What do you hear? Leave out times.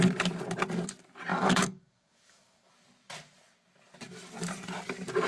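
Trading cards and their holders being rummaged through and handled close to the microphone.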